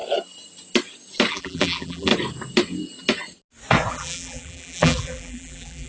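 Sharp wooden knocks of a stirring paddle against a large pot of thick, nearly finished lehyam, about two a second, then a few more spaced out after a short break.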